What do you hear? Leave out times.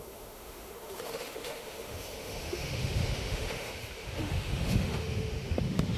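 Shallow sea water lapping and sloshing, with wind buffeting the microphone as a low rumble.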